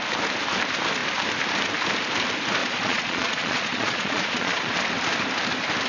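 Large arena crowd clapping steadily, a dense, even patter of many hands.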